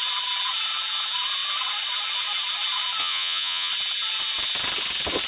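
TIG welding arc running steadily with a fine, even hiss and faint crackle. It grows louder and rougher about four and a half seconds in.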